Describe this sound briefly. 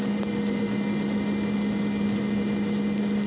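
Steady idling engine hum heard inside a jet airliner's cabin on the ground.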